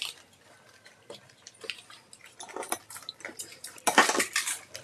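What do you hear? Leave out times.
Crisp, hollow panipuri shells being cracked open with the fingers, dipped into clay pots of spiced water and crunched while eating: many sharp, irregular crackles and clicks, with small splashes and drips of water.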